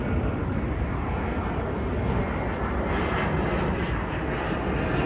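Jet aircraft engine noise: a steady rushing drone that grows a little louder, gaining more hiss about halfway through.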